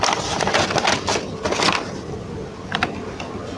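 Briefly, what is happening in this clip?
Handling noise from the camera being moved about.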